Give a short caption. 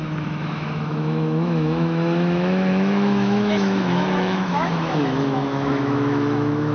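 Race cars' engines on the circuit, several at once, revving up and falling away through the gears as they lap.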